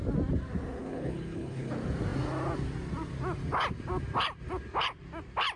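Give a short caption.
Newborn puppies crying.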